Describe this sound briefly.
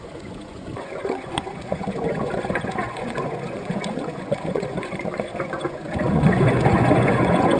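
Scuba regulator breathing underwater.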